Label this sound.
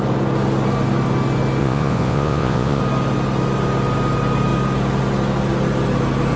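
engine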